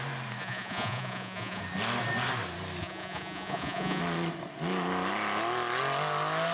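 Rally cars driven hard past the spectators, engines revving high. The pitch climbs through each gear and dips at every shift, falls once as a car slows for a bend, and climbs steadily for the last few seconds.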